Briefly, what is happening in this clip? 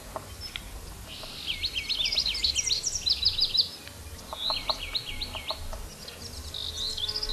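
Songbird singing outdoors.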